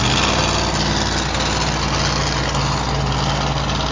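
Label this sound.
truck engine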